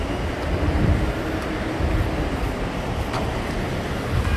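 City street traffic noise: a steady rumble and hiss of passing vehicles, with a faint hum about half a second in.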